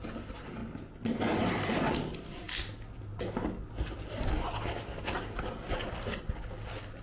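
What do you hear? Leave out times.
A cardboard parcel being opened and unpacked by hand: irregular rustling, scraping and tearing of cardboard and plastic packaging, with scattered knocks and clicks.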